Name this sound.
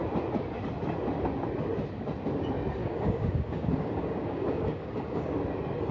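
passenger train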